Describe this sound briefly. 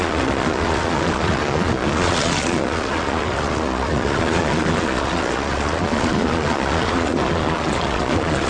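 Sea waves washing against shore rocks in a steady rush, with wind buffeting the microphone as a constant low rumble; a few brief louder surges of water stand out.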